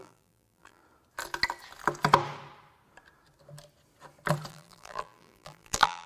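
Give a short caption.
A pry bar levering the lower timing cover off a VW EA888 2.0 TSI engine: a run of clicks, scrapes and knocks as the cover is worked loose and pulled away.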